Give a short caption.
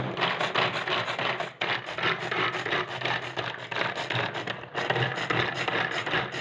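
Small garlic chopper mincing garlic cloves in its plastic bowl.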